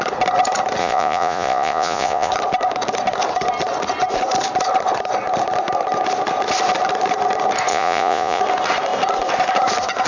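Steady background drone with a held mid-pitched tone under a noisy hiss, unchanged through the picture cut to the logo.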